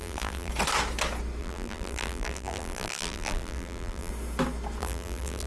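Hard plastic clicks and knocks of a Dyson cordless stick vacuum being handled in its wall-mounted charging dock: a few scattered sharp taps, the loudest about two and a half seconds in.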